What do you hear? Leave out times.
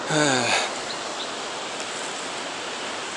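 Steady rushing hiss of ocean surf washing over a rocky shore, mixed with wind.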